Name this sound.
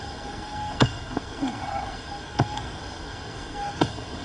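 pick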